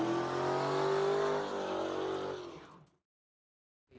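Car engine held at high revs during a burnout, its pitch rising slightly and then easing, fading out about three seconds in.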